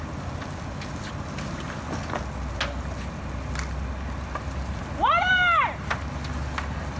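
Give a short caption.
Wooden burn structure fully involved in fire: sharp cracks and pops over a steady low rumble.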